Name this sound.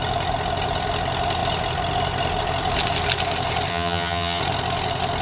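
car engine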